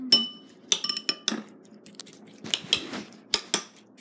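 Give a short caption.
Metal spoon clinking and scraping against a small glass bowl.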